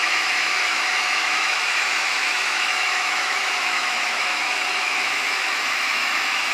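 Hoover ONEPWR FloorMate Jet cordless wet-dry floor cleaner running on its high setting: a loud, steady whir from its motor that does not change.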